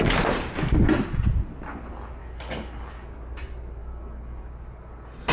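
An interior door opening with a clatter and knock of its latch and panel about half a second in, then a second door opening near the end.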